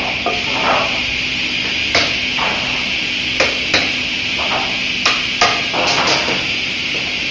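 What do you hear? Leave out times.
Hammer tapping on a wooden workpiece: about seventeen sharp strikes in irregular twos and threes, over a steady background hiss.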